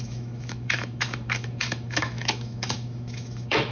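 A deck of tarot cards being shuffled by hand: a run of light card clicks and snaps, about three a second, with a louder slap near the end.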